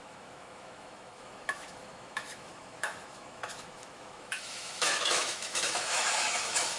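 A metal potato masher knocks about five times against the bottom of a stainless steel pot of boiled potatoes. Then, from about five seconds in, a pan of ground-pork tourtière filling sizzles loudly as it is stirred.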